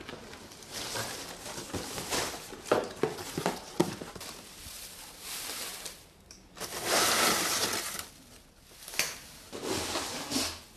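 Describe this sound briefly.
Artificial Christmas tree being handled and put together: the plastic branches rustle and crinkle in irregular bursts, with a few sharp clicks and knocks from the stem and branch wires.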